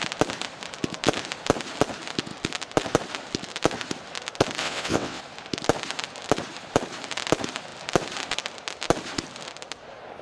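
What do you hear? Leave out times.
Z39 consumer fireworks cake firing shot after shot.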